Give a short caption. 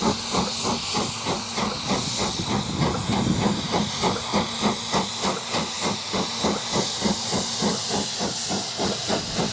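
Steam locomotive.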